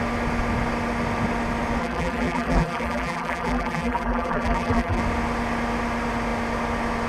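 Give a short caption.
A steady electrical or fan-like hum, with wind gusting against the microphone in uneven low rumbles.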